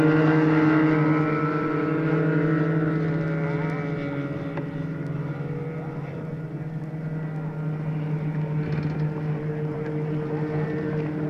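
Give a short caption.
Racing hydroplane's engine running at speed across water.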